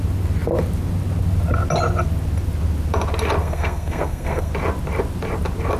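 Metal tools clinking as a drill bit is handled and set down, then a run of short, even clicks, about three a second, as the milling machine's drill chuck is turned by hand to tighten it on a new bit.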